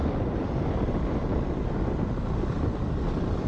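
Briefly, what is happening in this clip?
Wind rushing over the camera microphone while a Yamaha WR250X, a 250 cc single-cylinder motard, is ridden, with its engine running underneath the steady noise.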